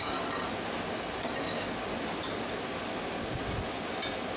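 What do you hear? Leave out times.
Handling noises as a ceramic tile is set and clamped upright in a steel bench vise: a few scattered light knocks and clinks over a steady hiss, with no saw running.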